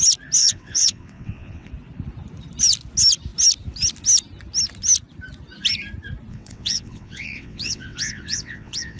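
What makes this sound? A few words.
chick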